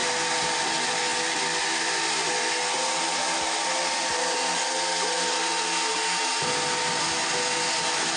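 Handheld hair dryer running steadily, blowing on a dog's coat: a constant whir with a thin steady whine.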